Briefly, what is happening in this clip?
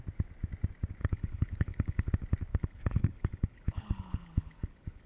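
5000-size spinning reel cranked fast.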